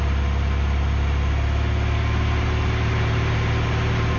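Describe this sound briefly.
Piper Arrow's piston engine and propeller droning steadily inside the cockpit on final approach to land.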